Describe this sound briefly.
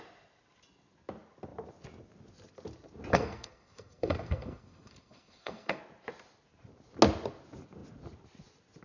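Irregular knocks and thuds of UTV parts being handled and fitted as the back deck goes on.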